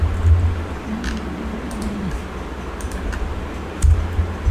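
Computer keyboard and mouse clicks: scattered separate key taps and clicks with dull low thumps under them, the loudest thump about three and a half seconds in.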